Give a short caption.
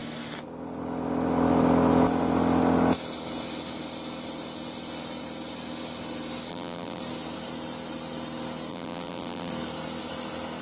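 Parkside PPSK40A1 plasma cutter cutting 0.8 mm steel sheet: the arc and its air jet make a loud, steady hiss.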